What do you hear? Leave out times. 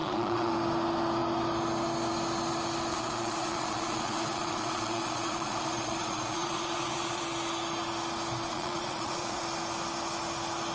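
Router on a Maslow CNC running steadily under load, with a high motor whine, as its bit routes a sign into wood.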